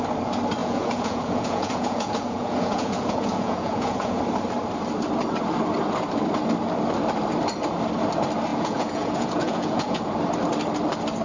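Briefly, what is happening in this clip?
Narrow-gauge passenger train rolling along the track, heard from aboard.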